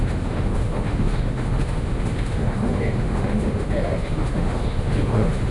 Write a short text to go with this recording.
Walking in the hospital, (Sound and Taiwan -Taiwan SoundMap project/SoundMap20121129-6), Binaural recordings, Sony PCM D50 + Soundman OKM II